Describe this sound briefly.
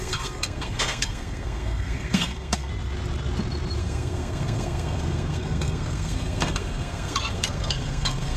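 Road traffic rumbling steadily, with scattered sharp clicks and scrapes from a metal spatula on an iron griddle.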